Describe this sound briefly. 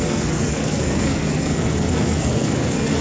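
Steady low mechanical hum and hiss of an underground car park, picked up by a phone's microphone.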